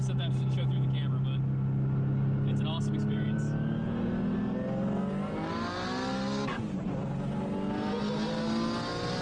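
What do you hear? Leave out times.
Inside the cabin of a 1200 hp Mitsubishi 3000GT VR-4: its turbocharged V6 runs steadily.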